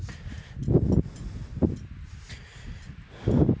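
Wind buffeting the microphone outdoors: irregular low rumbling gusts about once a second, under a faint hiss. A man's voice starts right at the end.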